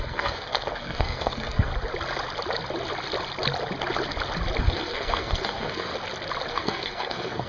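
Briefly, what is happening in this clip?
Kayak paddle strokes: the blades dipping and pulling through the lake water, with steady splashing and dripping.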